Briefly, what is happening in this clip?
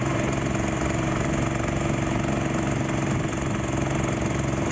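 A small motorboat's engine running steadily while the boat is under way, at an even pitch.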